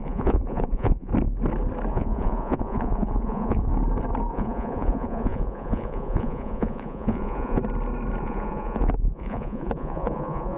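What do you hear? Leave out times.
Wind rushing over the microphone of a camera riding along on a bicycle, a loud steady rumble, with frequent small knocks and rattles running through it.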